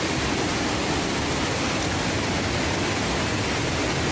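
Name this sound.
flowing water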